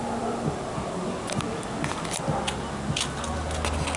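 A handful of sharp clicks and light knocks, the loudest about two seconds in, like handling of the camera. A faint steady low hum comes in about halfway through.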